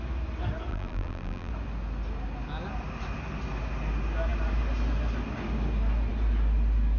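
Samosas and bhajiyas deep-frying in a large iron kadai of oil over a gas burner: an even frying hiss over a strong, steady low rumble that gets louder in the second half, with faint voices in the background.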